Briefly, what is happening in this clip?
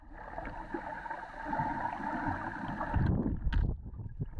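Muffled water noise recorded underwater through a camera's waterproof housing.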